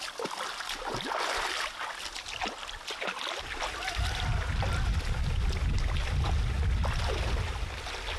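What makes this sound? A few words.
water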